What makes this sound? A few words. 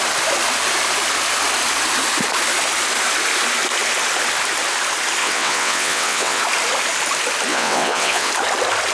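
stream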